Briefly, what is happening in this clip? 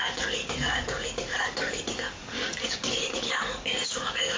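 A woman whispering in Italian, with many crisp, hissing 's' sounds.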